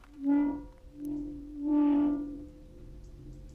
Sasino, summerhouse at Malinowa Road, backyard - foot and cast-iron lid
a short composition for a foot scraping concrete dust and a cast-iron lid of a water well.